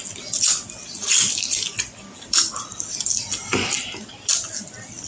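Close-up mouth sounds of someone eating fried chicken wings and fries: wet chewing with a few sharp lip smacks, roughly one a second.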